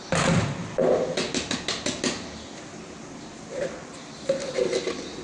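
Small paper and plastic scraps handled and dropped by hand into a plastic dustpan: a short rustle, then a sharp click and a quick run of about six light clicks, then faint rustling near the end.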